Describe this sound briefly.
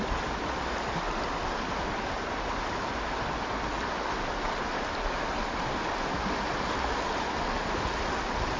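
Shallow river riffles rushing around a drifting kayak, growing gradually louder as the water gets rougher.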